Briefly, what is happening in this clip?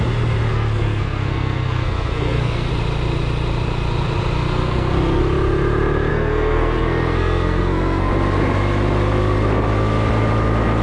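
Motorcycle engine running under way, its pitch rising several times as the rider accelerates and falling as he eases off, over a steady rush of wind and road noise.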